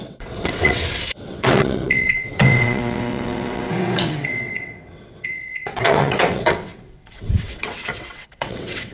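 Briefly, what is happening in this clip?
Kitchen sounds.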